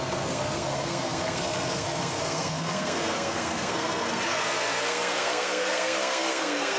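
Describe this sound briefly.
Drag cars running at the starting line.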